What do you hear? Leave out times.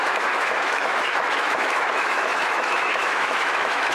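A church congregation applauding steadily after a baptism by immersion: dense, loud clapping from many hands.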